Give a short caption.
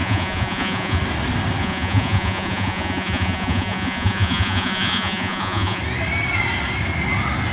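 Theme-park ambience beside a steel launched roller coaster.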